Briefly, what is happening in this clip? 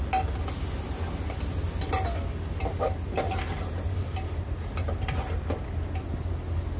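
Metal spoon stirring food frying in a pan on a gas stove, with a light sizzle and scattered clinks of the spoon against the pan, over a steady low hum.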